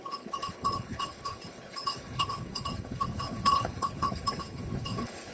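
A livestock bell on a grazing animal clanking in a quick, uneven rhythm, about three strikes a second, each strike ringing with the same few clear pitches. It stops about four and a half seconds in.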